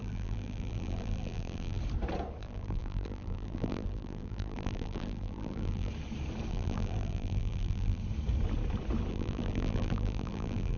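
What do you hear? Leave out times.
Mountain bike ridden on dirt singletrack: tyre rumble and wind on the microphone, with knocks and rattles from the steel hardtail over roots.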